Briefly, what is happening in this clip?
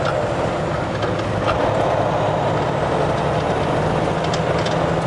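Kenworth semi-truck engine running steadily under way, heard from inside the cab, with road noise from the tyres on gravel.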